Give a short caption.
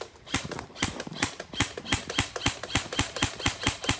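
Airsoft gun firing on full auto.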